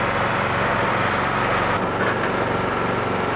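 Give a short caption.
Small gasoline engine of a walk-behind motorized trailer dolly running steadily under load as it moves a tiny house on its trailer.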